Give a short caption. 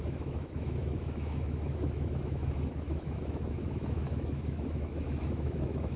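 Ro-ro ferry's engines running with a steady low rumble, mixed with wind buffeting the microphone and the sea washing past the hull.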